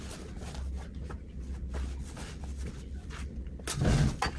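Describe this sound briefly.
Bedding being handled as a bed is made: scattered soft rustles and light knocks.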